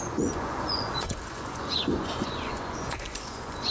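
Two sharp clicks of a golf club striking golf balls on artificial turf, about two seconds apart, over a few faint bird chirps.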